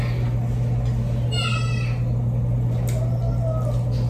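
A steady low hum, with one short high-pitched cry lasting about half a second, one and a half seconds in.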